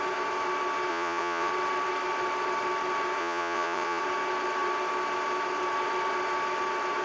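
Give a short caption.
Yanmar YT333 diesel tractor driving at a steady road speed.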